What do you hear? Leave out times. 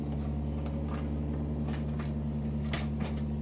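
Yanmar mini excavator's diesel engine running steadily at working speed, with many sharp clicks and knocks scattered irregularly throughout.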